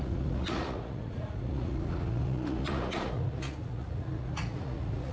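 Serving utensils clinking sharply against metal cookware, about five clinks over a few seconds, as a flat metal plate scrapes pulao rice from a large aluminium pot and a ladle scoops from a steel bowl. A steady low hum runs underneath.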